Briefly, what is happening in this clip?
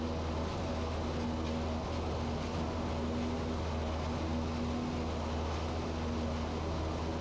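Tractor engine under load driving a pull-type forage harvester, running steadily as it chops standing corn for silage, with a deep drone and a steady humming tone from the machine.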